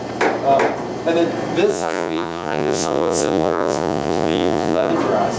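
Kitchen knife chopping on a cutting board: a handful of sharp, irregular knocks, the loudest one near the end, over voices talking.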